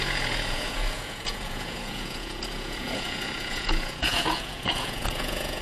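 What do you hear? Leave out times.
Dirt bike engine running as the bike slows to a stop.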